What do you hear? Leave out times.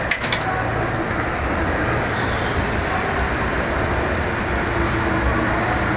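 Osaka Metro 2500 series subway train standing at an underground platform: a steady low hum and noise from the train.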